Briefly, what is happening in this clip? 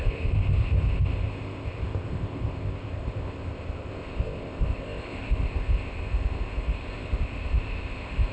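Airflow buffeting the microphone of a camera carried in flight on a tandem paraglider: a steady, uneven low rumble of wind with no let-up.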